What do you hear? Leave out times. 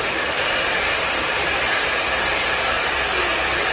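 Steady, unchanging whir of a small electric salon appliance motor with an airy hiss.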